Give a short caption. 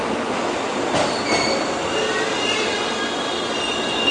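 JR 415 series electric trains moving through the station.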